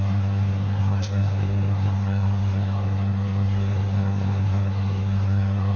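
Steady low mechanical hum that does not change, with a faint click about a second in.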